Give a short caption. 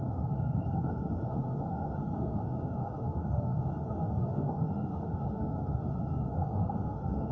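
Steady, muffled rush of water picked up by a camera submerged underwater, with no separate events.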